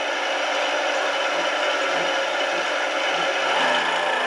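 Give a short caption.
Indexable end mill with APMT 1003 carbide inserts milling steel on a CNC mill, a 1 mm deep cut at 125 mm a minute.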